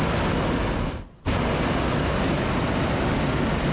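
Hot-air balloon's propane burner firing in a loud, steady blast, shutting off briefly a little over a second in and then firing again.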